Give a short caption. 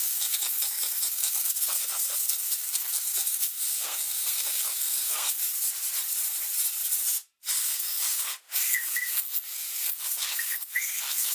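Compressed-air blow gun hissing in long, loud blasts as it blows caked dust off a petrol RC buggy's carburettor.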